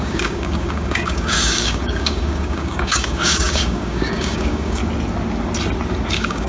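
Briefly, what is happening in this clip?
A person chewing and biting breaded fried chicken close to the microphone: many short wet mouth clicks.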